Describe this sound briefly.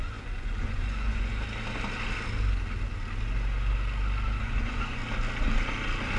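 2003 Polaris Sportsman 500 HO 6x6 ATV's single-cylinder engine running as the machine is ridden, the throttle rising and falling.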